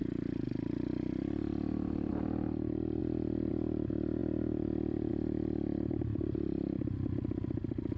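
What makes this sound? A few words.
motorcycle engine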